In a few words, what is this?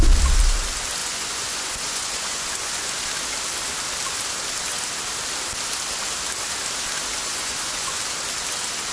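thunderstorm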